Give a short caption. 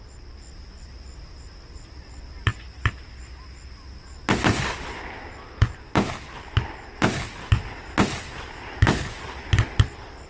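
A fireworks display firing a rapid string of sharp bangs and bursts.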